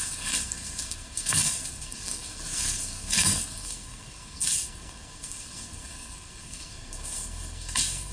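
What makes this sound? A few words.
footsteps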